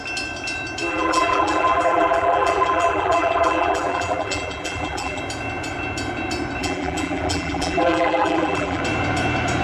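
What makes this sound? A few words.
train horn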